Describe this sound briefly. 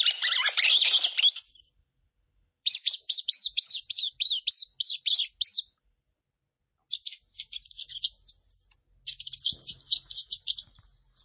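Rat squeaking.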